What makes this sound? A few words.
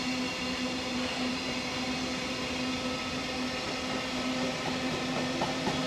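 freight train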